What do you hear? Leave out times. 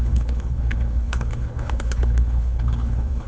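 Typing on a computer keyboard: an irregular run of key clicks as a short line of code is entered, over a steady low hum.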